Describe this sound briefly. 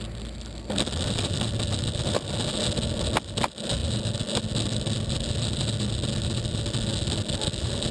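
Longboard wheels rolling fast over asphalt, a steady rumble with wind on the microphone.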